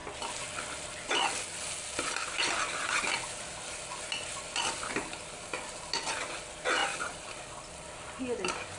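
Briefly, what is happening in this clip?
Sliced onions with ginger, garlic and green chilli sizzling in oil in a pressure cooker being sautéed, stirred with a metal ladle.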